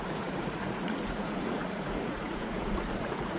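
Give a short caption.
Water of a tiny trout creek running steadily, a continuous hiss of flow.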